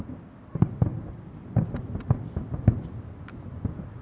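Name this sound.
fireworks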